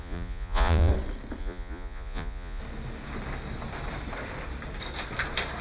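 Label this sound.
door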